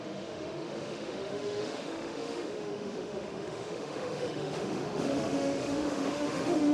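A pack of late model stock cars' V8 engines running at racing speed around the oval, a steady, layered drone that grows louder about four and a half seconds in as cars come close.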